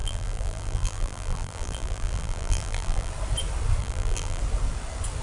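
Computer keyboard typing: faint, irregular key clicks, a few a second, over a low background hum.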